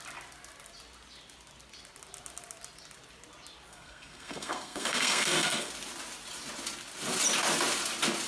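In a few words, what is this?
rats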